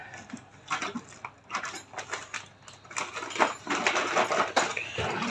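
Hands rummaging among small parts: scattered clicks, knocks and rustling of plastic, busier in the second half.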